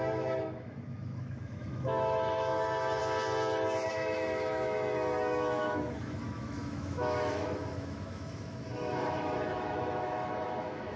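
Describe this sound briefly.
Norfolk Southern diesel freight locomotive sounding its multi-note air horn in repeated blasts.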